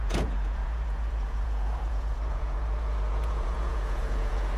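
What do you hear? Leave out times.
Steady low rumble of highway traffic.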